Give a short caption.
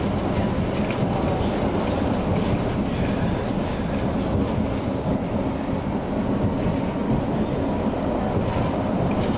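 A tram running along the track: steady rolling and rumbling from wheels on rail, with scattered small clicks.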